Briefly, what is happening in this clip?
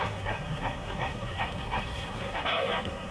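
Chickens clucking: several runs of short, quickly repeated clucks.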